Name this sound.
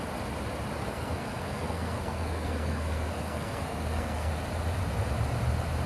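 creek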